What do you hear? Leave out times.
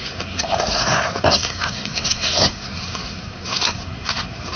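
Paper being handled and folded on a craft table.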